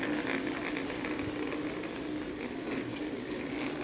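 Small plastic chair's legs scraping across a tiled floor as a toddler pushes it along, a continuous grinding drone.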